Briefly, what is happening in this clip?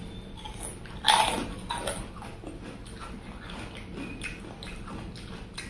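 Close-miked mouth sounds of someone biting and chewing a crisp fried papad snack.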